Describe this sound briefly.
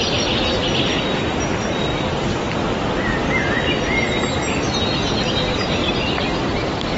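Spring birdsong: several songbirds singing at once, with overlapping chirps, trills and quick whistled glides over a faint steady hiss.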